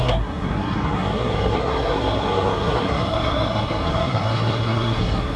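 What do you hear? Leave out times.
BMW 335i xDrive's turbocharged inline-six accelerating hard, heard from inside the cabin, its engine note climbing steadily over road noise.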